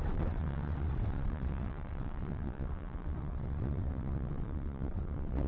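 Loud, steady wind buffeting the microphone over the rush of breaking surf on a stormy sea.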